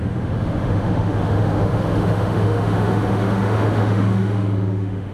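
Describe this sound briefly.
Classic cars driving past one after another, their engine notes and tyre noise swelling and fading as each one passes.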